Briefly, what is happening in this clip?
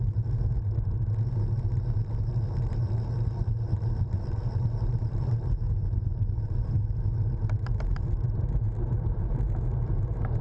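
Steady wind buffeting and tyre rumble on tarmac, picked up by an action camera on the handlebars of a moving road bicycle, with a faint high whine that comes and goes.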